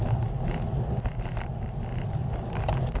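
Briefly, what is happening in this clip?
Wind rushing over a camera microphone during a bicycle ride, a steady low rush with road noise underneath.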